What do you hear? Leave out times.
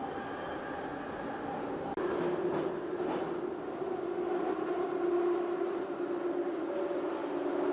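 London Underground 1996 Stock Jubilee line train running through a tunnel, heard from inside the carriage: the rumble of wheels on rail with a steady droning tone.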